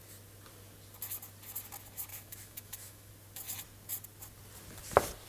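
Felt-tip marker writing on paper: faint scratchy pen strokes, short and irregular, over a low steady electrical hum. One brief, sharper sound stands out about four and a half seconds in.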